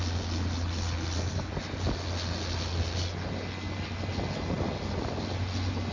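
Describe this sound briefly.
Bruno Monster forest wood chipper running under load as tree trunks are fed in: a steady low hum with a dense, noisy rush of machinery and chipping over it.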